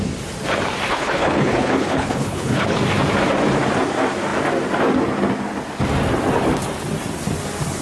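A recorded thunderstorm effect played through the stage sound system: steady heavy rain with rolling thunder that swells several times, starting suddenly.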